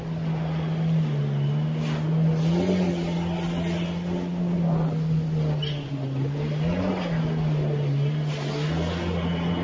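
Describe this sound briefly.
Yamaha GP1800R WaveRunner's four-cylinder four-stroke engine running steadily under way, its note dipping and recovering briefly a few times as the throttle eases. Water rushes and splashes against the hull throughout.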